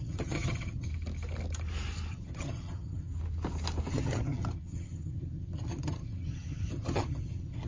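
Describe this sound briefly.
Toy packaging being handled: cardboard boxes and plastic blister cards rustling, scraping and clicking in the hand at irregular moments, over a steady low hum.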